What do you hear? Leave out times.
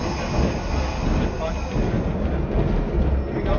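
Electric streetcar running along its track, heard from inside the car.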